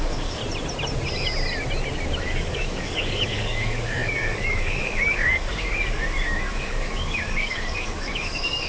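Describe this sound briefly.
Many small birds chirping and trilling at once, a dense, continuous chorus.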